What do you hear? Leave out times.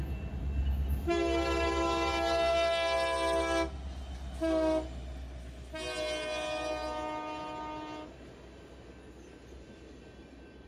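BNSF diesel locomotive leading a track geometry train approaches with a steady low engine rumble and blows its multi-chime air horn in the grade-crossing pattern: long, long, short, long.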